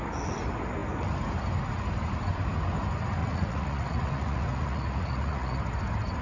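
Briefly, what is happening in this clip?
Outdoor ambience.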